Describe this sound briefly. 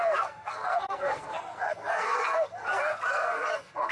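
A harnessed team of Alaskan husky sled dogs barking, yipping and howling over one another without pause, fired up and eager to run before the race start.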